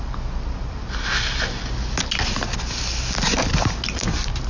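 A man's faint breaths, with a handful of small sharp clicks and ticks about one and a half to three and a half seconds in.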